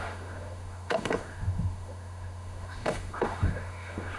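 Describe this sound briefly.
A smartphone handled and tapped close to the microphone: several sharp clicks, mostly in pairs, over a steady electrical hum.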